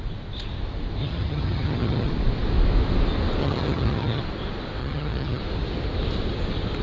午沙村, Beigan Township - Small port
Small port, Small village, Sound of the waves, Birdsong
福建省 (Fujian), Mainland - Taiwan Border, 13 October 2014